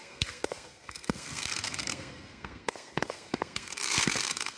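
Aerial fireworks launching and bursting overhead in a rapid, irregular series of sharp bangs. Three stretches of crackling hiss come near the start, about a second in and about four seconds in.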